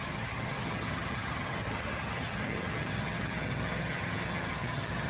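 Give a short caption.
Steady low motor hum with a faint wash of noise, like distant traffic.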